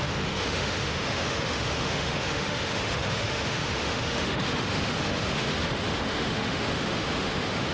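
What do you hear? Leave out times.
Steady rush of water falling from a waterfall pouring off a cliff.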